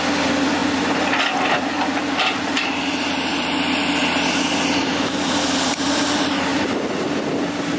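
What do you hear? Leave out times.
Komatsu PC200 hydraulic excavator working, its diesel engine running steadily under load with a constant whine as the boom and bucket dig through refuse; a few knocks.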